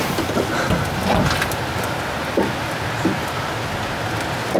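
Hose clamp pliers working a spring hose clamp onto a rubber fuel hose: a few short metallic clicks, the sharpest about one and a half seconds in, over steady wind noise on the microphone.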